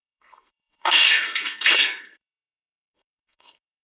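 Two metallic clinks with a short ring after each, the first about a second in and the second just under a second later, from ceiling fan parts being handled during assembly.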